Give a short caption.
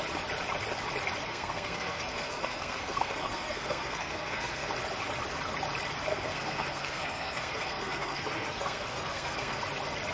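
Shallow forest stream flowing steadily with a soft trickle of water.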